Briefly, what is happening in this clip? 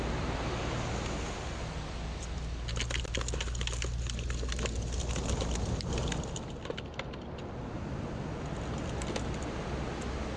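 Steady rush of surf and wind buffeting the microphone.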